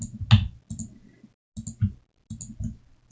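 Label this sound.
mouse click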